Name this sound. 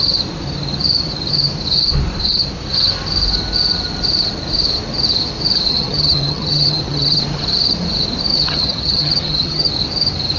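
cricket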